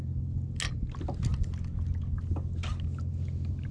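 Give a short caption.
Steady low engine hum, like a motorboat running, with scattered sharp clicks and knocks.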